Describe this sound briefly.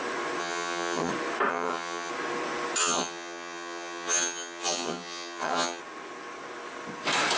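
Small ceramic spice bowls clattering against hard kitchen surfaces.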